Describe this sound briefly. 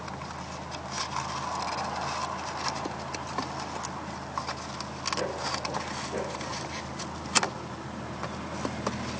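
Light, irregular tapping, scratching and scraping of a pet hedgehog's feet and a cardboard toilet paper tube knocking and sliding against a plastic tub as the hedgehog shuffles about with the tube stuck over its head.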